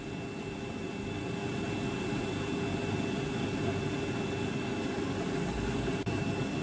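Electric food processor running at full speed, grinding peanuts with a little oil and honey into peanut butter: a steady motor whine that winds down with a falling pitch near the end as it is switched off.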